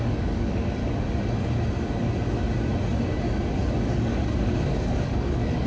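Empty open-top rock cars of a freight train rolling past: a steady, heavy rumble of steel wheels on the rails, with a faint thin whine above it.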